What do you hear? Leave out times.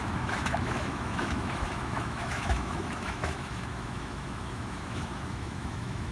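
Pool water splashing as a snorkeling swimmer kicks and paddles along the surface.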